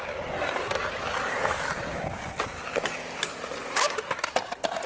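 Skateboard wheels rolling on a concrete bowl, a steady rumble, with a few sharp clacks about four seconds in as the board reaches the coping at the lip.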